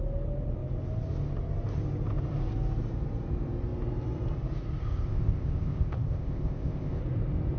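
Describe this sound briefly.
Car driving slowly on a paved road: a steady low rumble of engine and tyre noise.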